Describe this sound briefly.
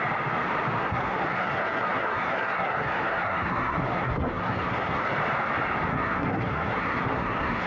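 Freight train of rail tank wagons passing.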